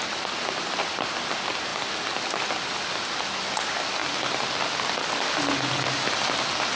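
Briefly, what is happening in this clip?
Rain falling on wet concrete.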